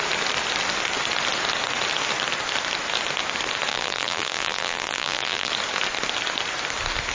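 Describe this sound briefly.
Steady rain falling, a dense, even hiss of countless small drop impacts.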